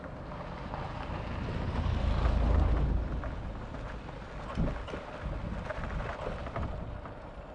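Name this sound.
vehicle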